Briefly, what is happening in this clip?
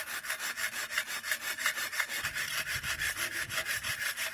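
Hacksaw cutting a thin aluminium piece by hand: a couple of short scrapes.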